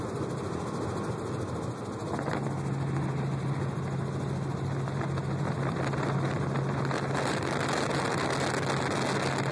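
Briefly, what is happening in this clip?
Small helicopter's engine and rotor droning steadily, heard inside the cabin in flight.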